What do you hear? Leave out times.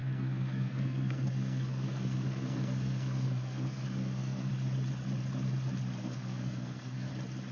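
Inflatable boat under way, driven by electric outboard motors: water rushing and churning in the propeller wash behind the stern, over a steady low hum.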